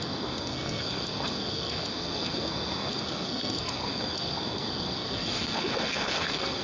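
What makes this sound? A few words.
insects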